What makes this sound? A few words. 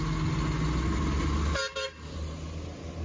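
garbage truck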